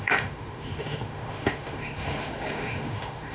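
A single sharp plastic knock, then a fainter click, over quiet room tone: the plastic glue jug being moved and set down on the table.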